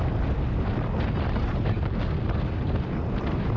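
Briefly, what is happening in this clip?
Steady, loud wind buffeting the microphone, a continuous low rumble with hiss above it and no distinct events.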